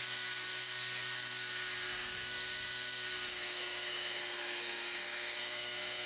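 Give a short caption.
Angle grinder in a chop-saw stand, its Kronenflex cut-off disc cutting through a steel bar under load: a steady motor tone with a harsh grinding hiss.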